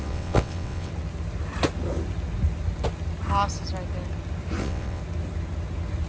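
A vehicle engine idling in the background: a steady low rumble. It is broken by a few sharp rustles from a paper feed sack being shaken, and a short call a little past halfway.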